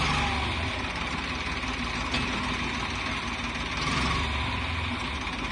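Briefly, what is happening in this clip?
Tractor's diesel engine running steadily while it powers a rear-mounted hydraulic loader.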